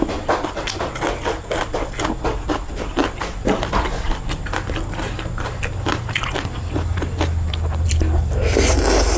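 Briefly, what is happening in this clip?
Close-miked eating: many small, sharp crunches and chewing as raw greens and a spicy Thai noodle salad are eaten by hand.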